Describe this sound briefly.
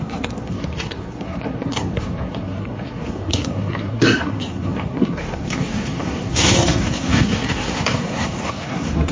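Close-miked eating sounds of masala-fried hard-boiled eggs being bitten and chewed: soft wet chewing dotted with sharp mouth clicks and smacks.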